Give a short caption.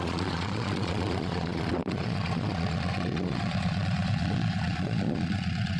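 Small single-engine homebuilt aircraft's nose-mounted engine idling on the ground, propeller turning, in a steady drone.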